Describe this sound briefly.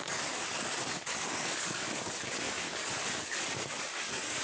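Footsteps crunching through frozen snow, a dense, unbroken run of crackling crunches as someone walks.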